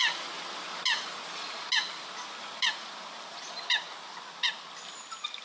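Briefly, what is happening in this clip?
A waterbird calling over and over.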